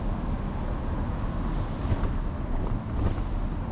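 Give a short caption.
Steady street traffic and road noise heard from a moving electric scooter, with a constant low rumble.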